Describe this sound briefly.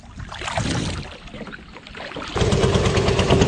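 Soft irregular splashes of a paddle working the water of a small rowed boat.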